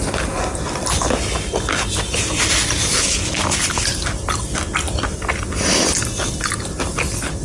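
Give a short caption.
Close-miked eating: chewing and biting mouthfuls of rice and curry eaten by hand, with wet mouth clicks and occasional crunches. The sound comes in many short bursts.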